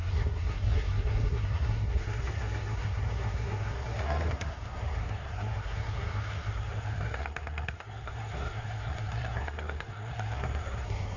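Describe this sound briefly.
A Ford Bronco's V8 engine running steadily at idle.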